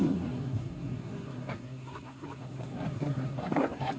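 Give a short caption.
Street-side shop ambience: traffic on the road outside and indistinct voices over a steady low hum.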